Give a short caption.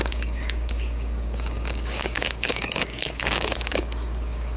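Crinkling of a Takis chip bag being handled, in two spells of sharp crackles.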